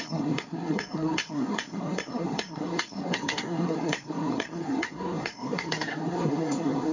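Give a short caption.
Hand hammer striking a hot quarter-inch steel bar on the flat face of an anvil in a steady, unbroken rhythm of blows, drawing out a taper. A steady hum runs underneath.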